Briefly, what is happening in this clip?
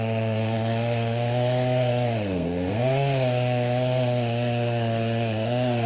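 Gas chainsaw cutting into a standing tree trunk. The engine runs at high revs, its pitch sagging and recovering again and again as the chain bogs in the wood.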